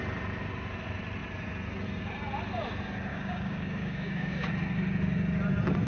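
A pickup truck's engine idling with a steady low hum, growing gradually louder toward the end.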